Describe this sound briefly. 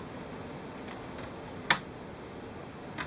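A handful of sharp, irregular clicks and taps of a small tool against laptop parts during reassembly, over a steady background hiss.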